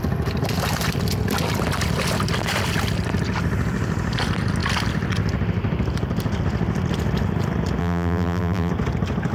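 Water sloshing and sharp clicks and knocks as fish are picked out of a net lying in shallow water, thinning out about halfway through, over a steady low rumble.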